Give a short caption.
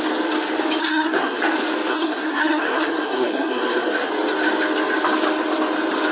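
Self-propelled sugar beet cleaner-loader running steadily as its roller pickup works into a clamp of beets, a machine hum with several steady tones.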